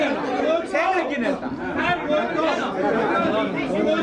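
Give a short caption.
Speech only: several men talking loudly over one another in a heated exchange.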